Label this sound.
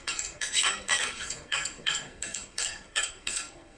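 spoon and bowl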